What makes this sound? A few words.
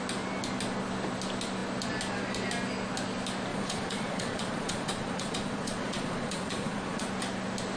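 computer mouse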